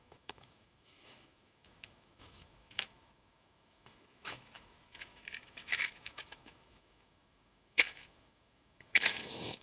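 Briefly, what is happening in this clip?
Steel scissors snipping and clicking on a thin plastic drinking straw.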